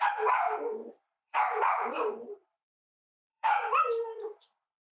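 Cavalier King Charles spaniel barking: three drawn-out barks, each about a second long, with short pauses between them.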